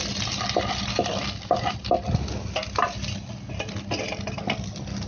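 Wooden spatula scraping cooked sweet potato strips out of a hot nonstick pan onto a stainless steel plate, with a few sharp knocks of spatula on pan and a light sizzle from the pan.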